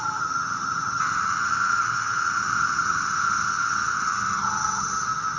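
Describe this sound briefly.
Magicicada septendecim periodical cicada singing its 'pharaoh' call.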